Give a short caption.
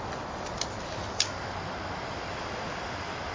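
Steady hiss from a lit portable propane grill's burner, with a few sharp clicks from a handheld red lighter.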